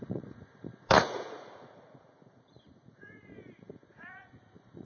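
A single sharp crack about a second in, fading away with a long echo: a rifle volley fired by a funeral firing party. It is followed by a crow cawing three times.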